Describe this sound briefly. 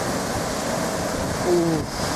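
Steady rush of heavy surf breaking, with wind on the microphone.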